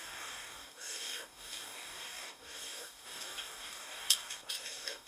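Close-miked chewing of a mouthful of instant ramen noodles: wet mouth sounds that come in short spells, with one sharp click about four seconds in.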